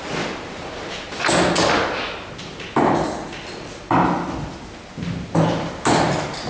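Steel-tip darts striking a bristle dartboard: a series of sharp hits, each dying away with a short echo of a large hall.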